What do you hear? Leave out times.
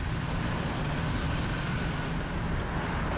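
Road traffic heard from a moving bicycle: a steady low rumble of wind and road noise.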